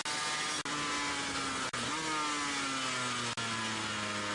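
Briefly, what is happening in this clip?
Sport motorcycle engine heard from on board at track speed, revs climbing and falling through the gears with sudden drops at the shifts and a long slow fall and rise through the corners. A steady rush of wind runs underneath.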